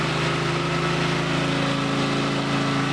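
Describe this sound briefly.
Propane-powered WerkMaster Titan XT concrete floor grinder running, its 21 hp Kawasaki engine driving diamond (PCD) tooling that grinds cut-back carpet glue off the concrete. The engine note is steady and loud, wavering slightly in pitch.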